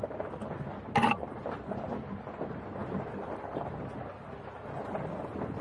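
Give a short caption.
Jeep Wrangler Rubicon's tyres rolling over a gravel track, a steady crackling rumble picked up by a bonnet-mounted camera.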